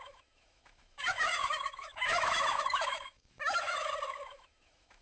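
Wild turkey gobbling: a string of loud gobbles, each about a second long, with short gaps between them.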